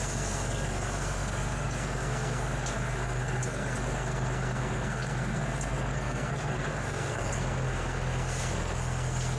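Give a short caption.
Steady low mechanical drone of running machinery under an even hiss. The low hum shifts in strength a few times.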